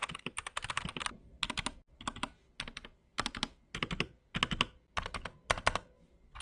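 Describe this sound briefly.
Stock Thunderobot K104 full-size mechanical keyboard being typed on: linear red switches in a tray-mounted plastic case with PBT double-shot cherry-profile keycaps.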